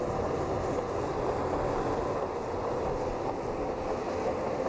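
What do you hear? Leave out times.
Shantui crawler bulldozers running steadily under load as they push earth: a loud, unbroken rumble of diesel engines and rolling steel tracks.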